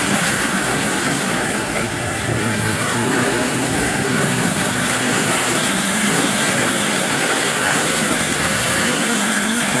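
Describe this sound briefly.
Small Kubota tractor's diesel engine running steadily as it pulls a rotary tiller through paddy mud.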